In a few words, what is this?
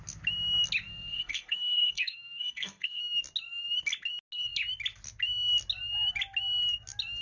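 songbird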